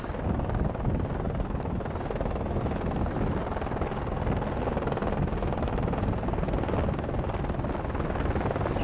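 Wind buffeting a helmet-mounted GoPro's microphone at speed, a loud, steady, rumbling rush, over the hiss of a snowboard gliding across packed snow.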